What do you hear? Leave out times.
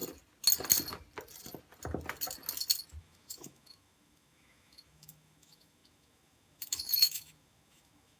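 Small metallic jingling from a kitten's collar in scattered bursts as an Egyptian Mau kitten rolls and tussles, mixed with scuffling and rustling against a shaggy cotton bath mat. The bursts come and go with quiet gaps between.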